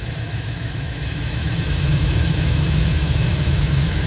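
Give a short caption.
Gas burners of an old Crane 100 series boiler lighting off the standing pilot.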